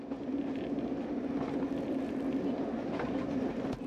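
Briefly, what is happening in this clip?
Class 115 diesel multiple unit under way, heard from inside the carriage: a steady low drone from the diesel engines and running gear, with rail noise and occasional sharp clicks.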